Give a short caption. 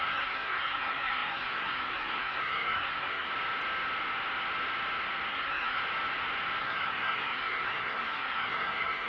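RC model airplane's motor and propeller running at a steady pitch, heard from a camera mounted on the plane, under a loud rush of air.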